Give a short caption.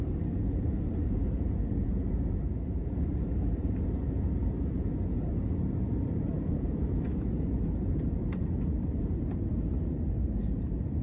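Airbus A320neo cabin noise during the takeoff roll: the jet engines at takeoff power and the wheels on the runway make a steady, loud low rumble, heard from inside the cabin.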